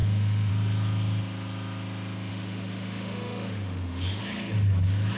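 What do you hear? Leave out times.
Mitsubishi Triton's 2.5-litre four-cylinder turbo-diesel engine being revved with the truck stationary. There are several short throttle blips.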